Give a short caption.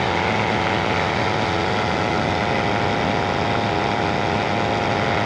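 Engine and propeller of a weight-shift ultralight trike running steadily in flight, heard from on board as a constant drone with a steady hum.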